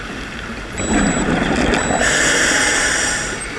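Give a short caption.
Scuba diver's own breathing through a regulator underwater: slow, repeated cycles of a hissing inhale and a rumbling burst of exhaled bubbles, about five breaths with quieter pauses between.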